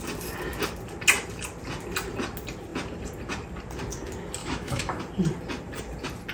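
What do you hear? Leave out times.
Crispy skin and flesh of a small grilled red tilefish crackling and tearing as it is pulled apart by hand, a run of many small sharp clicks, with faint mouth sounds from chewing.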